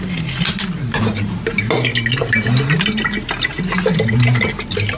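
Scissors snipping open a paper carton of almond milk, a few sharp clicks, then the almond milk poured from the carton into a plastic blender cup, a steady splashing stream from about halfway through.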